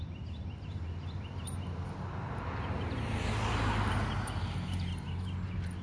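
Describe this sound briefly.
Outdoor background.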